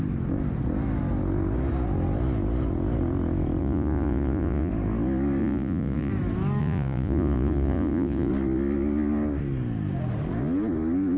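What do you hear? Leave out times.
KTM SX-F 250 four-stroke single-cylinder motocross engine at race pace, revving up hard and dropping back over and over as the throttle is opened and shut.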